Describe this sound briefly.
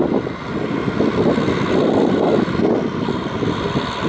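Kubota M6040 tractor's diesel engine working under load while it tills a flooded, muddy paddy.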